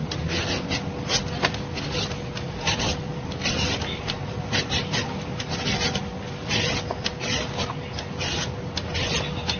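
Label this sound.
julienne peeler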